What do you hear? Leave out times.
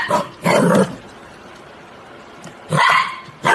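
Golden retriever puppy barking: a series of about eight short, high barks with pauses between them.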